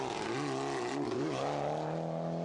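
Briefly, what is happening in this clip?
Mitsubishi Lancer Evo IX rally car's turbocharged four-cylinder engine accelerating hard away from a standing start.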